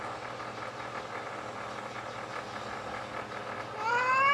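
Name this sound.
cat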